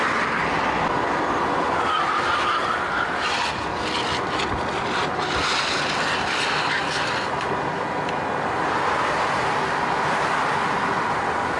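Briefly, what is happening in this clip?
Freeway traffic passing at speed: a steady rush of tyre and engine noise.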